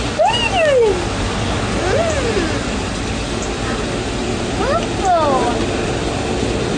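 A cat meowing three times, each call rising and then falling in pitch, over a steady low hum.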